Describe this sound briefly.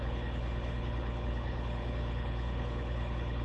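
The CAT C15 inline-six diesel of a 2006 Peterbilt 379 semi truck running steadily at low revs.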